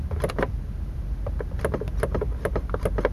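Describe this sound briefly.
BMW E46 trip-reset button on the instrument cluster being clicked.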